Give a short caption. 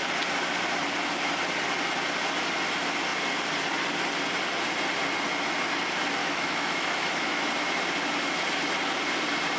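Frick 00 circular sawmill running steadily, its power unit and spinning head saw making an even mechanical sound with no clear change.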